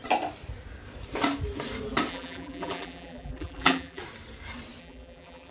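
Crispy fried onions being crumbled by hand into a metal mixing bowl: a handful of sharp, irregular crunches and clinks against the bowl.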